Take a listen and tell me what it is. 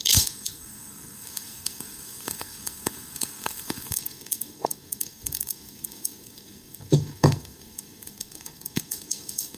Content warning
breath, inhale, smoke, smoking